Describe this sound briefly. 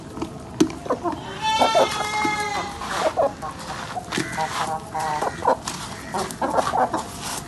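Parrot-beak Aseel chickens clucking.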